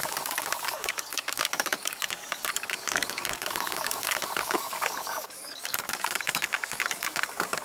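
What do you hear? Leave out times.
Rapid, irregular clicking and knocking from hammer work on a wooden shed's framing.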